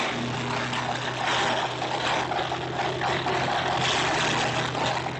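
Small wheeled garden wood chipper running hard while conifer branches are fed in: a dense, rough crackle of wood being shredded over a steady engine hum that settles in about half a second in.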